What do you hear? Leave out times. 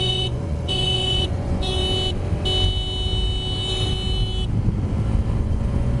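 Vehicle horn honking in a string of blasts: a few short honks.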